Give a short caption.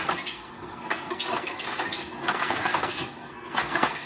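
Refrigerator door ice dispenser running.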